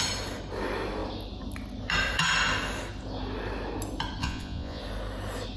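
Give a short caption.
Chopsticks knocking and scraping against a ceramic plate while noodles are picked up, with a few sharp clinks.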